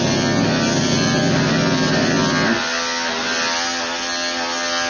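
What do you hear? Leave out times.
Wahl electric pet clipper running steadily with a constant motor hum as it is worked through a Siberian forest cat's matted, pelted coat.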